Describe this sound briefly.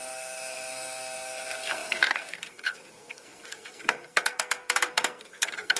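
Grinder cutting sheet steel in bursts, the disc squealing against the metal.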